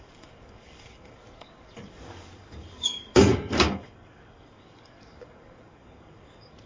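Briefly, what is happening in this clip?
Sheet-metal smokehouse door being worked: a short squeak.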